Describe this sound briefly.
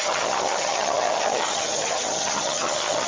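High-pressure washer lances blasting water onto a steel plough: a loud, steady hiss of spray. A thin steady whine runs underneath and slowly rises in pitch.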